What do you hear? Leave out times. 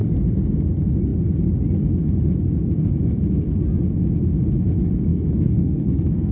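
Boeing 757-300's jet engines at takeoff thrust heard from inside the aft cabin: a loud, steady, deep noise as the jet finishes its takeoff roll, lifts off and climbs out.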